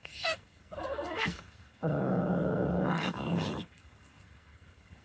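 Cat vocalizing: two short calls with gliding pitch, then one long, steady, low call lasting nearly two seconds.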